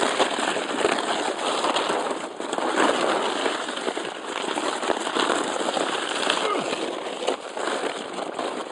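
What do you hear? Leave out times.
Stingray sledge sliding fast down an icy, snow-covered lane: a continuous rough, crackling scrape of ice and snow under the sledge, surging and easing as it goes.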